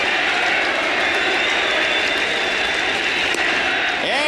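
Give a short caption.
Steady ballpark crowd noise.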